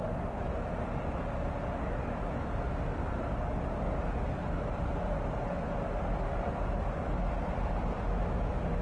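Steady drone of ship diesel engines from a harbour tug working at a large container ship's stern, a low rumble with a constant hum over it, growing slightly louder in the second half.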